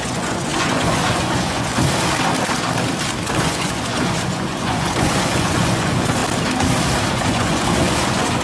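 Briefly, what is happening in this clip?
Twin-shaft industrial shredder tearing up a whole motorcycle: a loud, steady crushing of metal and plastic, with frequent sharp cracks and bangs.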